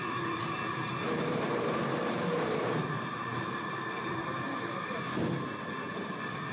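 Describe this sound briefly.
Automatic mop-making machine running: a steady mechanical whir with several steady tones.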